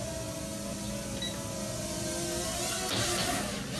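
Small toy quadcopter drone's motors and propellers whirring with a steady whine as it flies. A single sharp knock comes about three seconds in.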